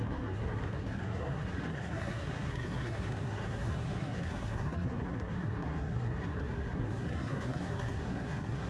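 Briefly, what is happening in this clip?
Honda CRF1100L Africa Twin's 1084 cc parallel-twin engine running while the bike is ridden, heard close up at the engine, blended with steady road and wind rush. Loud and even, with no clear revving.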